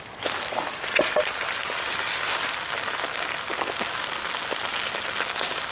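Roast beef, potatoes and carrots sizzling in hot oil in a cast-iron pan just out of the oven, a steady hiss after two sharp knocks a little over half a second in as the pan is set down.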